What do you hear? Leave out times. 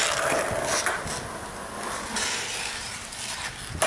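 Skateboard wheels rolling and grinding over a rough asphalt parking lot.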